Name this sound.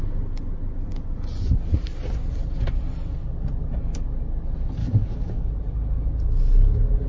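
car engine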